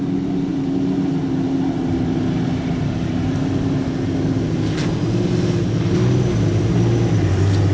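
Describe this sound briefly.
Four-wheel-drive vehicle's engine revving up and down repeatedly, its pitch climbing and dropping again and again.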